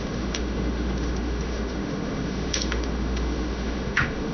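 Soft wet squishing and crackling of seafood-boil shellfish in sauce being picked apart by hand and eaten, with two sharper clicks, one near the middle and one near the end, over a low steady hum.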